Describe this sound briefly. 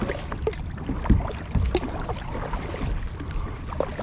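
Water splashing and lapping around a Field & Stream Eagle Talon 12 kayak, in many short irregular splashes with no steady rhythm, over a low rumble of wind on the microphone.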